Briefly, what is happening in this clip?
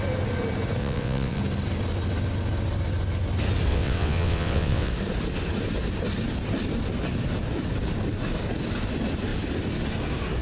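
CSX freight train passing close by.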